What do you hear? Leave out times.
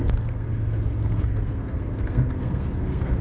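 Land Rover Defender 90 Td5's five-cylinder turbodiesel engine working hard as the truck ploughs through deep snow, heard from inside the cab, its engine speed shifting up and down.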